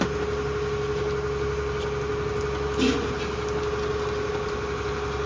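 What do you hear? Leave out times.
Fishing boat's engine running steadily.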